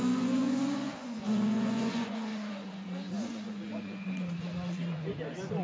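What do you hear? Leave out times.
Ford Escort Mk2 historic rally car driven hard: the engine revs rise and fall repeatedly as it brakes, shifts and accelerates through corners over several passes.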